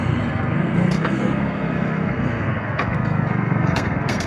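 Diesel locomotive of a goods train approaching, its engine running with a steady low drone, with a few sharp clicks near the end.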